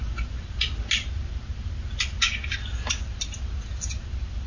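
A dozen or so faint, irregular small clicks as screws on an FSC launcher's frame are snugged up by hand and its parts are handled.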